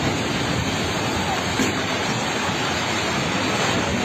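Multi-storey apartment building collapsing in an earthquake: a loud, continuous roar of falling concrete and debris.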